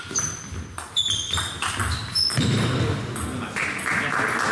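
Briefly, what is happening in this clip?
Table tennis rally: the ball clicking off the bats and the table, with short high squeaks of shoes on the hall floor.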